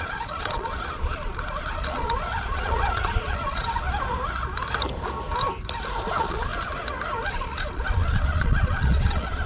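Many birds chirping and calling, with a low wind rumble on the microphone that grows stronger near the end.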